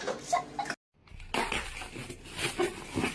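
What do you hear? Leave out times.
Thin clear plastic bag crinkling in sharp, irregular crackles as it is handled and bitten by a cat.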